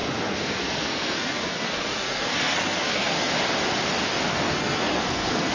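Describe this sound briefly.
Loud, continuous sea surf on a pebbly shore.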